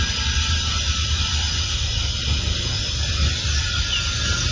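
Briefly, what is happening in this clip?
Steady forest ambience: an even hiss with faint high steady tones and a low rumble underneath.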